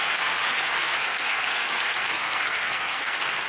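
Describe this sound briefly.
Audience applause: dense clapping that swells in, holds.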